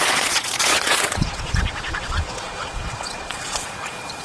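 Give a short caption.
Plastic packaging crinkling and rustling as it is handled.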